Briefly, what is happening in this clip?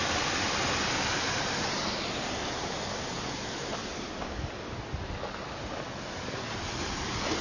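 Mountain stream's waterfall rushing loudly into a deep pool, a steady hiss of falling water.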